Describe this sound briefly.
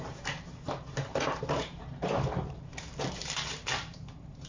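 A box of Upper Deck Artifacts hockey card packs being opened and its foil-wrapped packs handled: irregular rustling and clicking, with a couple of soft knocks as packs are set down on a glass counter.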